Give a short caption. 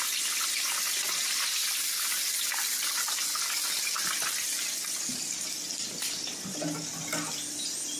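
Battered chicken fingers frying in a pan of hot oil.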